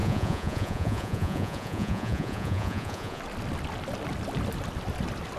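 Wind buffeting the microphone in a low, uneven rumble, over the steady rush of river water.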